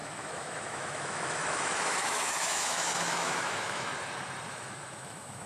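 A vehicle passing by: a rushing sound that swells to a peak about halfway through and then fades away.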